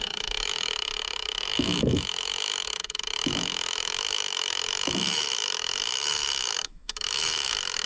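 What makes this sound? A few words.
insects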